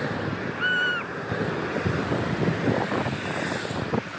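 A line of cars and pickup trucks passing on a paved road: steady tyre and engine noise mixed with wind on the microphone. A brief high-pitched tone sounds about a second in.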